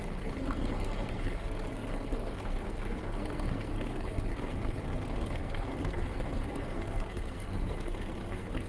Norway, Oslo, Oslo Radhus, Hall, fountain, water, binaural
Oslo, Norway